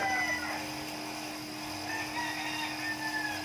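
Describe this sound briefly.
A rooster crowing in the background over a steady electrical hum.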